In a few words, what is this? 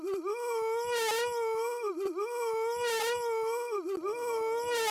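wail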